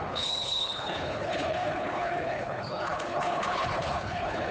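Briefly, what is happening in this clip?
Indoor volleyball rally in a gym.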